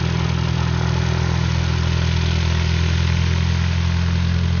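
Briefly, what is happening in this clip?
Piper PA-28-180 Cherokee's four-cylinder Lycoming O-360 engine and propeller running at low power on the ground.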